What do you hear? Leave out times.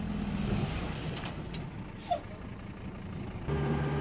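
Heavy diesel engine of earthmoving machinery running steadily.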